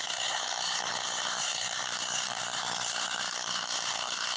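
Electric fillet knife running steadily, a motor buzz from its reciprocating serrated blades as they cut through a fish fillet.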